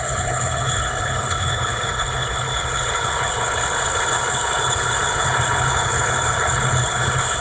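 Digitrax SDXH166D sound decoder playing a diesel locomotive prime-mover sound through its small speaker: a steady, hissy engine drone that dips slightly near the end.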